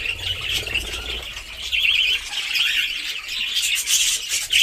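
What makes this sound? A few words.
budgerigar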